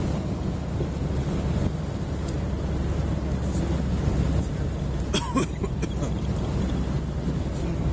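Steady low rumble of a moving road vehicle, engine and road noise heard from inside the cabin, with a brief clatter about five seconds in.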